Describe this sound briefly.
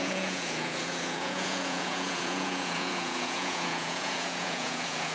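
Super Stock pulling tractor's turbocharged diesel engine running flat out under load as it drags the weight-transfer sled. The engine note holds steady over a broad roar.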